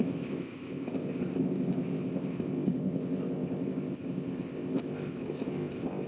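Wind buffeting the microphone over a steady rumble of wheels rolling on asphalt, heard from a camera moving quickly along a street.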